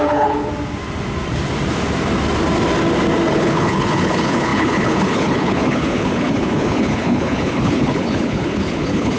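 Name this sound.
train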